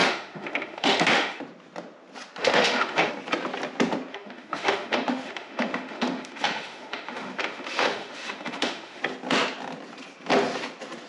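Hard plastic dash centre piece of a snowmobile being pried and wiggled loose by hand: an irregular string of clicks and knocks as the plastic rattles and its tabs give, the sharpest about half a second and a second in.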